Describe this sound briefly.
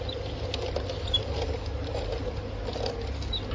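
LGB G-scale model train wagons rolling past on garden track, with light scattered clicks of the wheels over the rails and a faint hum.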